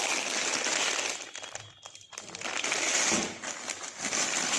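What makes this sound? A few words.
plastic bag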